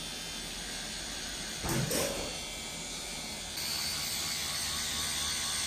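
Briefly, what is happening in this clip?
Pen-style rotary tattoo machine running steadily while tattooing skin.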